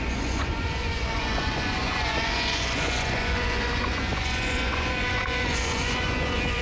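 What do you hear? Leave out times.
Silverlit X-Twin Turbo-Fury RC plane's twin small electric motors and propellers buzzing in flight.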